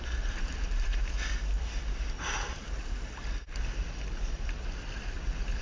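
Sea water sloshing and slapping against a kayak's hull under a steady low rumble, with a short splash about two and a half seconds in.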